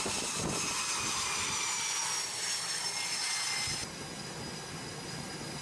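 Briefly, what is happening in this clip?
The twin General Electric F414 jet engines of an F/A-18F Super Hornet.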